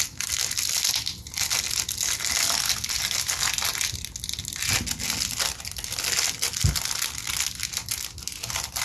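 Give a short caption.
Small clear plastic packaging bag crinkling and tearing as it is handled and pulled open by hand, an irregular crackle throughout.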